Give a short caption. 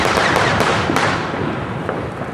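Fireworks and firecrackers going off in quick succession: many sharp bangs and crackling.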